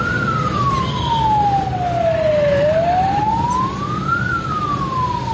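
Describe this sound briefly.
Ambulance siren in a slow wail.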